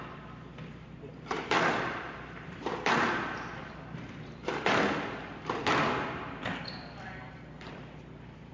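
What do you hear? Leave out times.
A squash ball struck hard by rackets and hitting the walls of a glass court during a rally.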